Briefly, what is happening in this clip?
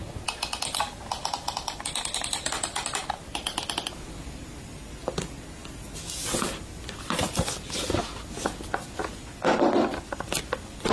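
A series of clicks and taps from handling a gaming keyboard and mouse, with packaging crinkling and tearing in between.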